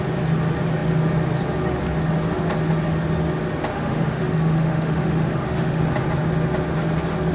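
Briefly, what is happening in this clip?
Steady drone inside the cabin of an Airbus A340-300 taxiing, its CFM56 engines running at low taxi power with a constant low hum.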